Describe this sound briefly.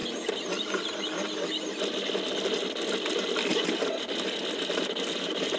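Cable-driven delta 3D printer printing: its stationary stepper motors drive the dyneema cable spools, moving the lightweight print head quickly over the bed with a steady, continuous mechanical buzz.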